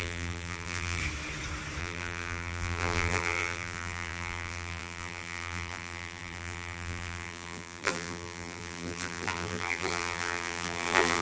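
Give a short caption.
A steel-framed chicken tractor on skids being dragged over dry dirt behind a pickup truck: a steady scraping hiss with a low rumble underneath, and the metal frame rattling and knocking now and then.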